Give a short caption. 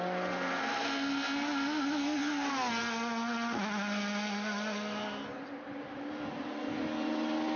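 Touring race cars accelerating hard uphill through tight bends one after another. Each engine revs high and shifts up through the gears, with the pitch climbing and dropping at each shift, and the tyres squeal at times.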